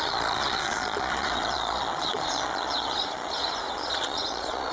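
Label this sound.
birds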